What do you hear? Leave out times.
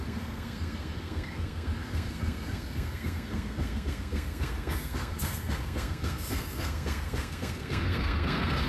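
Freight train of covered hopper cars rolling past, a steady low rumble with the clickety-clack of wheels over the rail joints.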